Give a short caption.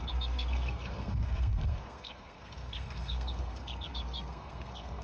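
Two-month-old Lemon Millefleur Sablepoot bantam chicks peeping: short high cheeps in quick runs, on and off throughout.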